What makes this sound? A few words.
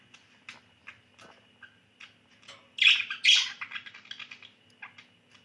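budgerigar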